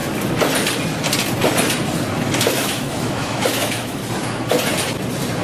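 Wire straightening and cutting machine running, its steady machine noise broken by a sharp clack about once a second as it cuts off each length of wire.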